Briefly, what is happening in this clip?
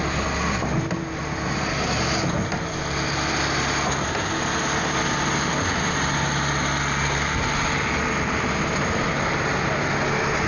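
Reed A40 concrete trailer pump running: its engine and hydraulics drone steadily.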